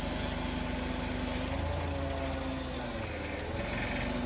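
Forklift engine running steadily while the hydraulic mast lifts a load, its note rising and dipping slightly a couple of times.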